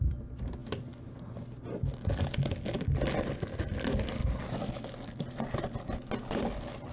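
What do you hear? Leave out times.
A sealed trading-card hobby box being unwrapped and opened.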